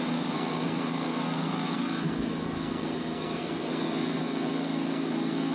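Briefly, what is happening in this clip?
PTAC unit running in heat mode: the compressor and indoor fan motor give a steady hum, with the fan motor, on a newly fitted fan blade, vibrating a little.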